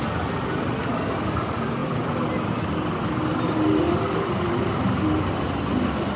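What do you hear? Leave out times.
City street traffic: cars and buses running along the road as a steady hum.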